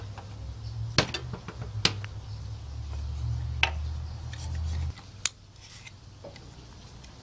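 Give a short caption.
Scattered clicks, scrapes and rubbing of metal parts as the sheet-metal chassis bracket and 400K floppy drive mechanism of a Macintosh 128K are worked loose and handled.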